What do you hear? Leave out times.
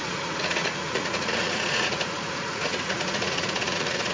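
Jeep Wrangler TJ engine idling steadily, with no revving.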